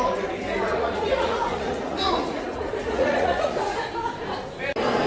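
Many people talking at once: indistinct, overlapping chatter, with an abrupt break about four and a half seconds in.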